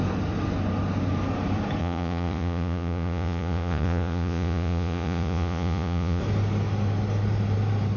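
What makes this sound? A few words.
excavator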